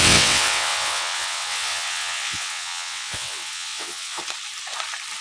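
Raw pork pieces dropped into hot oil in a karahi: a loud sizzle right away that is strongest in the first half-second, then settles into a steady frying hiss with scattered crackles and pops.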